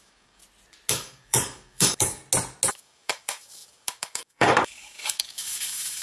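About a dozen sharp hammer blows at an irregular pace, the loudest near the end, as a ball peen hammer's head is worked on its handle. Then steady hand sanding with sandpaper starts.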